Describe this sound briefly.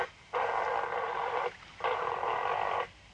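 Computer-reconstructed moa call played back from tape through a loudspeaker.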